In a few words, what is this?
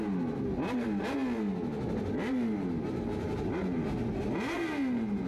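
motorcycle engine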